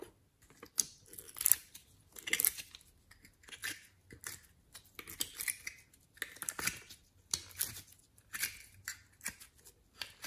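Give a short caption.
Sticky slime and clay being stretched, squeezed and peeled out of plastic moulds by hand.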